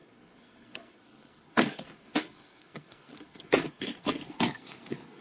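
Window hardware being worked shut: after a quiet pause, a quick run of about eight sharp clicks and knocks of latches and frames.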